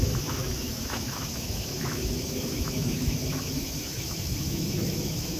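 A steady, high-pitched chorus of insects, with a few soft footsteps on gravel about once a second.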